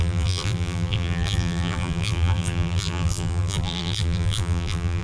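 Person chewing crunchy food, with irregular sharp crunches and clicks, over a steady low rumble.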